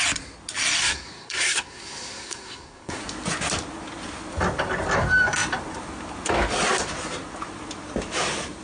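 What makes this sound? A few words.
file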